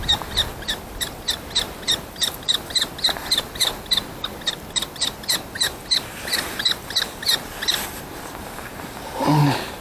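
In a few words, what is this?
kestrel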